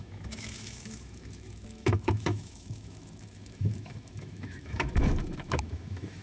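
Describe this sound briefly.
Refrigerator being loaded and handled: a series of irregular knocks and clinks of containers and door-shelf items.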